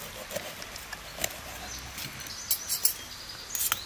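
A metal fork clicking and scraping in a ceramic bowl of lamb stew, with the small mouth sounds of someone eating. There are a few sharp clicks, the strongest near the end, over a steady low background rumble.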